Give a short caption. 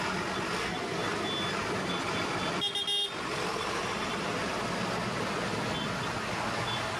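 Diesel engines of a procession of large farm tractors (JCB Fastrac, Massey Ferguson, John Deere, New Holland) running steadily as they drive past one after another.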